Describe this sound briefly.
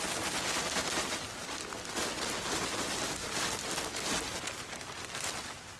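A plastic-wrapped bale of pine shavings being handled and opened.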